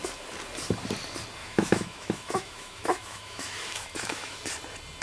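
Miniature Labradoodle puppies suckling from their mother: irregular soft clicks and smacks, several a second.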